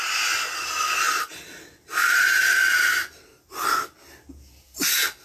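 A man breathing hard during a bodyweight exercise flow: two long, heavy breaths, then two short, sharp ones near the end.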